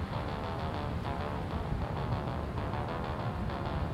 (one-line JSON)
{"title": "Washington Park, South Doctor Martin Luther King Junior Drive, Chicago, IL, USA - In Washington Park with Sequencer", "date": "2012-11-05 02:30:00", "description": "Recorded with in ear binaural microphones Washington park while using sequencer app for smart phone", "latitude": "41.79", "longitude": "-87.61", "altitude": "185", "timezone": "America/Chicago"}